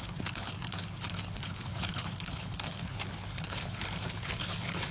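Golf clubs knocking together in a carried golf bag: faint, irregular clicks and rattles over a low steady hum.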